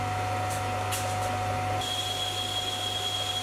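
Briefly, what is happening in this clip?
A few sharp clicks.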